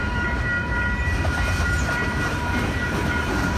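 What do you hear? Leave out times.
Canadian Pacific freight train rolling past close by: a steady low rumble of freight cars on the rails, with a steady high ringing tone over it.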